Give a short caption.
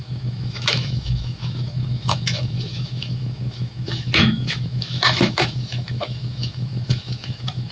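Hard plastic clicks and knocks as the legs of a black plastic stacking rack are pushed into the corners of its perforated tiers and the parts are handled, scattered through.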